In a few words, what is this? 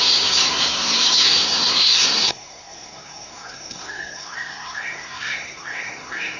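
bird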